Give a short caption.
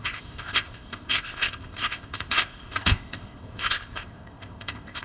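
Hand-pumped hydraulic trolley jack being worked under the car's rear axle.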